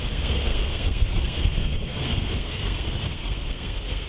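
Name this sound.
wind noise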